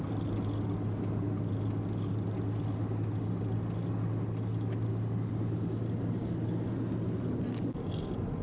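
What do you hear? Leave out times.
Steady engine drone and tyre and road noise inside a car cruising on a highway.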